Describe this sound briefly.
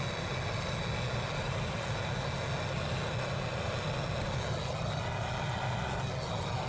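Handheld gas brazing torch burning steadily with an even hiss over a low rumble, heating a punctured refrigerator freezer evaporator for silver brazing the leak hole.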